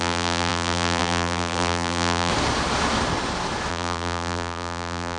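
Steady wind rush on a bicycle helmet camera's microphone while riding on a wet road, over the low rumble of slow, queuing city traffic.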